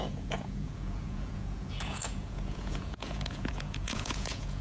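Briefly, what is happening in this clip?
Small plastic miniature pieces handled and set down on a wooden tabletop: scattered light clicks and taps.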